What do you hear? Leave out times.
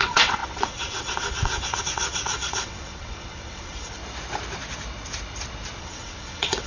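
A rusty old petrol lighter being handled in gloved hands, its metal rubbing and scraping, with two runs of fast, fine rasping strokes. A few sharp clicks stand out.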